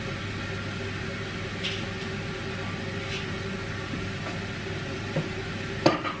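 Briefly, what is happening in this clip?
Kitchen cookware clatter.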